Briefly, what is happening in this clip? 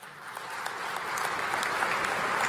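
Audience applauding: many hands clapping.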